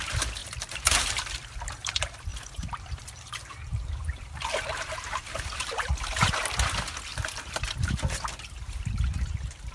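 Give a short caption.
Muddy floodwater trickling and gurgling through a tangle of branches that is choking a drain. Now and then come splashes and knocks as sticks are moved in the water.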